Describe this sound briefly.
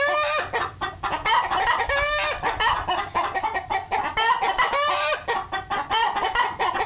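Chickens clucking and cackling nonstop, many quick calls overlapping.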